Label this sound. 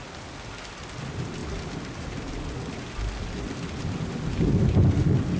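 thunderstorm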